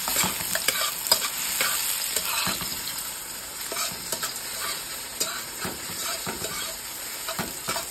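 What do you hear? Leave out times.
Sliced onion sizzling as it fries in oil in a metal pot, with a metal spoon stirring and clicking against the pot now and then.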